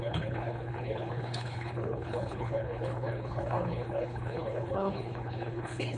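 Steady low electrical hum from a kitchen appliance motor, with a faint murmur of speech now and then.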